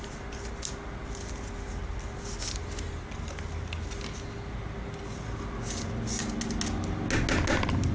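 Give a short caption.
Trading cards and plastic card holders being handled on a desk: scattered light clicks and rustles.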